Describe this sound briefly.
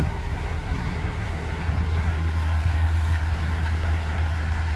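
Heavy truck engine running steadily under load as it tows a house on a trailer slowly along the road, a continuous low drone.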